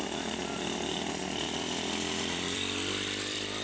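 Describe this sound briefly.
Small motorcycle engine revving hard.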